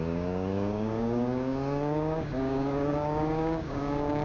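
Triumph Street Triple's three-cylinder engine accelerating hard, its note rising steadily through the gears, with quick upshifts dropping the pitch about two and a half seconds in and again near four seconds.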